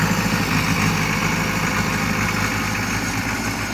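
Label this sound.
tractor engine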